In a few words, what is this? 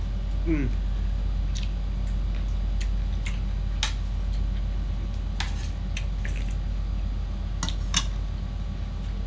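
cutlery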